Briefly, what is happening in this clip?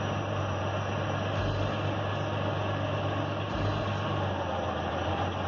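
Yale forklift engine running steadily.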